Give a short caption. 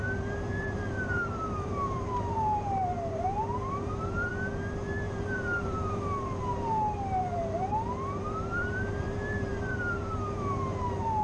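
Fire engine's siren on a steady wail, heard from inside the cab.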